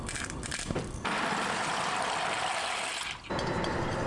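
Kitchen cooking sounds: a few sharp clicks, then a loud steady hiss lasting about two seconds that starts and stops suddenly. Near the end a wire whisk scrapes and ticks around a stainless-steel skillet of cream sauce.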